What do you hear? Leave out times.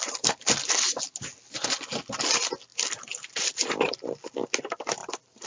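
A few light taps and clicks.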